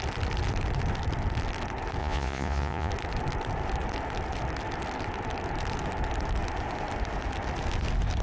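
Steady rain, with scattered drops ticking close to the microphone, over a low rumble of wind and distant jet noise as an Airbus A380 lands on a waterlogged runway.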